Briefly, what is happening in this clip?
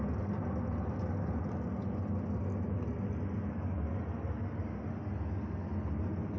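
Steady low rumble and hiss heard inside a moving cable car gondola as it travels along its cable.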